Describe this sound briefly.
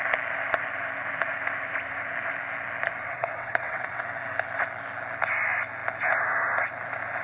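ARC-5 command set receiver's speaker hissing with band noise as the set is tuned across its 1.5–3 Mc range.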